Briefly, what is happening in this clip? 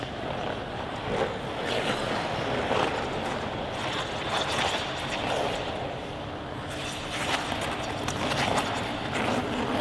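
Figure skate blades gliding and carving on ice, a continuous rushing scrape with several short, sharper scrapes as the skater pushes and turns.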